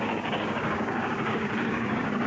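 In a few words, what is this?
steam locomotive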